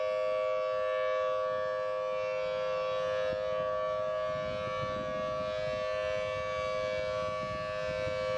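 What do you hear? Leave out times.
Federal Signal Thunderbolt 1000AT outdoor warning siren sounding its steady Alert signal: a held, unwavering two-note chord from the rotating horn.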